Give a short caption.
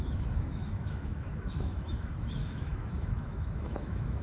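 Outdoor ambience: small birds chirping in many short, quick calls over a steady low rumble.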